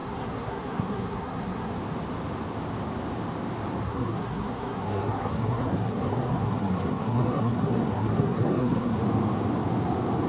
Soundscapes > Urban
Air North 737 take-off
Air North flight 702 to Edmonton and Calgary takes off from the north end of the runway at Erik Nielsen International Airport in Whitehorse, Yukon, around 7:00 a.m. on Sunday, August 17, 2025. The sound of commercial jets taking off from the airport is a very common sound in the Whitehorse valley; it can vary considerably depending on the weather and time of year. Gratuitous squirrel at the end. Recorded on a ZoomH2n in 150-degree stereo mode, at a Riverdale location approximately 1.5 kilometers east of the runway’s south end.